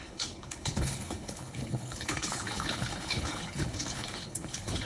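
Washed dried sorrel tipped from a stainless-steel colander into a pot of boiling water: a sharp metal knock at the start, then splashing and bubbling water with a few light metal clicks as the colander is emptied.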